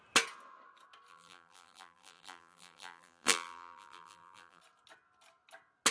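Three sharp metallic bangs about three seconds apart, each ringing on briefly, with lighter ticks and clicks between them. They come from a pipe and steel bar being forced down on a seized piston in a Studebaker Commander inline-six block.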